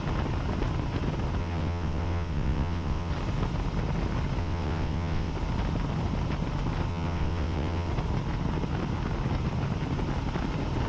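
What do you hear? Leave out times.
Helicopter in flight: the loud, steady drone of the rotor and engine, heaviest in the low end, with a faint steady whine.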